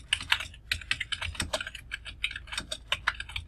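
Computer keyboard being typed on: a quick, uneven run of key clicks as a short terminal command is entered, starting about a third of a second in.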